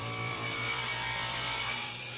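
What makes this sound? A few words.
table saw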